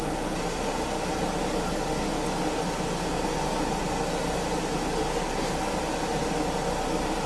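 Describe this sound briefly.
A steady low machine hum, even in level, with no sudden sounds.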